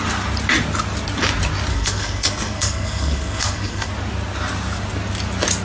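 Scattered crisp crunches and clicks from biting and handling skewered deep-fried scorpions, over a low steady hum.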